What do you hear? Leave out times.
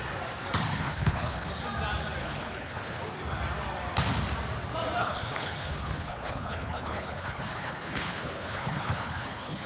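Indoor volleyball rally: the ball slapping off players' forearms and hands in sharp, scattered hits that echo in a large gym, over indistinct players' voices.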